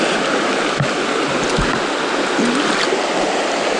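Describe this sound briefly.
Shallow creek water running over rocks, a steady rush.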